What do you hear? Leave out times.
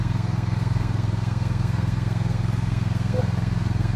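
An onboard engine on a small fishing boat running steadily at a constant speed, a low, even drone that does not change throughout, with faint voices in the background.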